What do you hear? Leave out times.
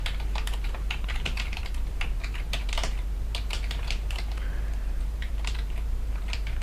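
Typing on a computer keyboard: quick runs of faint keystroke clicks broken by short pauses.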